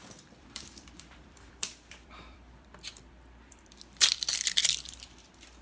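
Thin plastic water bottle crackling and crinkling in the hand as its screw cap is twisted, with a loud burst of crinkling a little past halfway. Scattered sharp clicks come before it.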